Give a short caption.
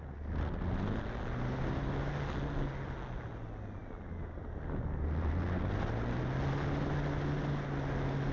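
A radio-controlled model airplane's motor and propeller heard from on board in flight, running at a steady high pitch.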